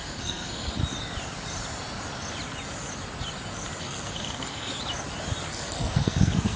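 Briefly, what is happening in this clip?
Steady high-pitched insect drone.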